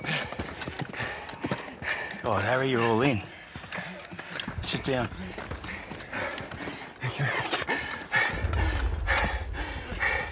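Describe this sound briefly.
Horse hooves clopping irregularly on hard ground.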